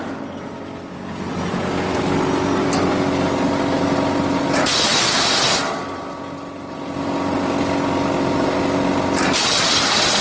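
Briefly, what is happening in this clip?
Extra-large feed cutter (SC-7000) driven by a three-phase 10-horsepower electric motor, running with a steady hum while its blades chop plastic pipe.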